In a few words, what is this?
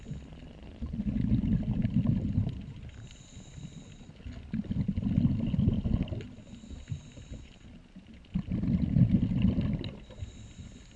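scuba regulator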